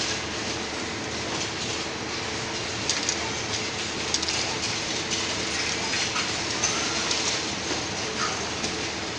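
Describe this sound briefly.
Vial conveyor and inspection machine running: a steady mechanical rattle and hum from the mesh-belt conveyor and rollers, with irregular sharp clicks and clinks of glass vials knocking together as they are carried along.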